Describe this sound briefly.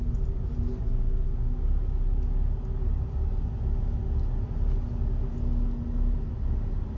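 Semi truck's diesel engine running at low speed, heard from inside the cab as a steady low rumble with a constant hum. Faint scattered clicks rise over it.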